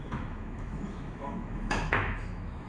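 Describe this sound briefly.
Sharp clicks of billiard balls striking one another, each with a short ring.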